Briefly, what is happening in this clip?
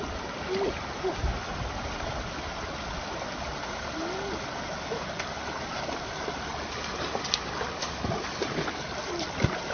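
Water splashing and trickling, with scattered small splashes and gurgles.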